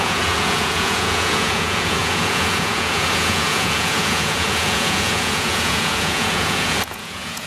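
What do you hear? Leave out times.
New Holland CX combine harvester with an eight-row Geringhoff corn header harvesting maize, its engine and machinery running steadily under load.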